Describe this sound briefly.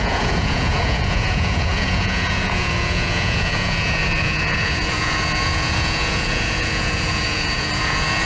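Onboard sound of a Triumph Street Triple R's inline three-cylinder engine lapping a race track.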